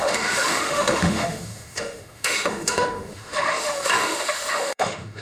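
Metal slotted ladle stirring and scraping around an aluminium pot of vermicelli in water, with irregular knocks against the pot, mixing in sugar that has just gone in.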